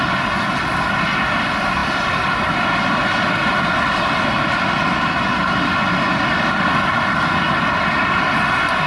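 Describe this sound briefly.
An Airbus A380's four Rolls-Royce Trent 900 turbofans at takeoff thrust during the takeoff roll.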